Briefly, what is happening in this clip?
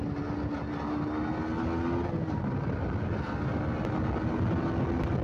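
Yamaha motorcycle engine running at road speed, with wind rushing over the microphone.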